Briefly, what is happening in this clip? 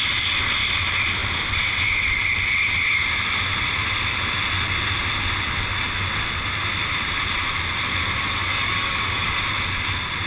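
Steady rushing noise of a mountain bike descending a paved road at speed: wind over the camera's microphone and tyres rolling on asphalt.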